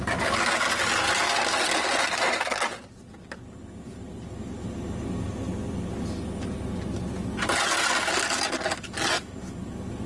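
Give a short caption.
Snow shovel scraping over snow-covered pavement in several pushes.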